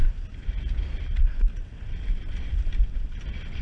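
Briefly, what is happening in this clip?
Wind rumbling and buffeting on a moving skier's camera microphone.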